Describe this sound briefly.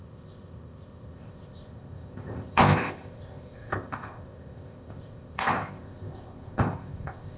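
A hand-held flat steel scraper scraping rust off a rusty steel sword blade that lies on wooden planks. The strokes are rapid and come in two long spells.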